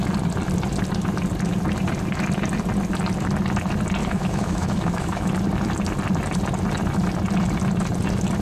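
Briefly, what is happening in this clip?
Chicken, potato and green pea stew simmering in a pan on low heat, with faint, steady bubbling.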